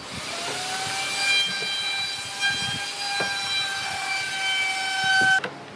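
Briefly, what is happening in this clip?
A power tool's electric motor whining at a high pitch.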